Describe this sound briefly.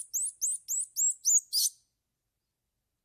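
Animal calls.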